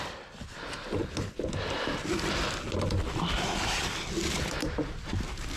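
Rustling of clothing and fibreglass insulation batts, with scattered light knocks and clicks, as a person shifts about on wooden attic joists.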